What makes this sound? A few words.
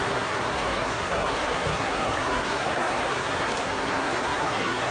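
river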